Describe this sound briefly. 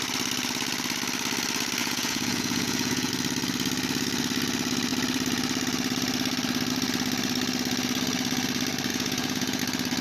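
Engine of a walk-behind mud boat tiller running steadily under load as it churns through flooded paddy mud.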